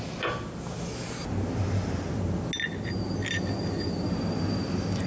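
Steel keyway broach, thin shim and guide bushing being fitted into a collar's bore: a few light metal clinks, the sharpest about two and a half seconds in, followed by a faint high ringing tone, over a low shop hum.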